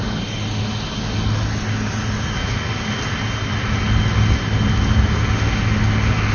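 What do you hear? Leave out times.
Nissan car driving slowly over a rough hay field: a steady low rumble of engine and tyres heard from inside the cabin.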